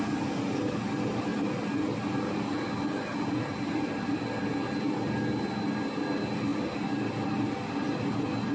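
A five-extruder cast stretch film line running: a steady mechanical drone with a thin, high, steady whine over it.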